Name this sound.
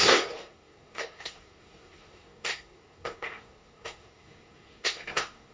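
air rifle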